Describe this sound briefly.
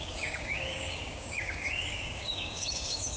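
Several songbirds singing together in a busy chorus of chirps, trills and whistled phrases that overlap throughout, over a steady low rumble.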